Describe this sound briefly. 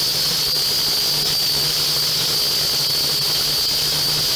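Small drone's electric motors and propellers whining loudly and steadily, as heard from its onboard camera, with a high constant tone over a lower hum.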